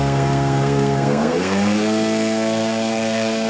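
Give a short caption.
Zenoah Titan 62 single-cylinder two-stroke petrol engine of a giant-scale RC aerobatic plane running on a ground test run.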